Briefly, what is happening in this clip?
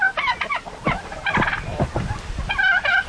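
Domestic turkeys calling.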